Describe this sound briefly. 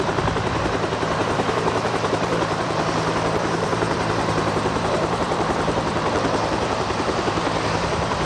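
UH-60 Black Hawk helicopters running on the ground with rotors turning: a steady turbine and rotor noise over a low hum that does not change.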